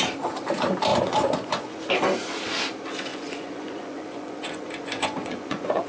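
Clicks and rattles of a cable plug being pushed into an input jack on a PA amplifier's front panel, with the leads being handled. A short rustle comes about two and a half seconds in, then a few faint clicks near the end.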